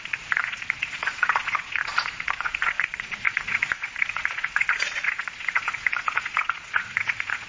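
Bhavnagari gathia, strands of gram-flour dough, deep-frying in hot oil in a kadhai: a dense, steady crackle and bubbling of frying. The strands are freshly dropped and still cooking up towards the surface of the oil.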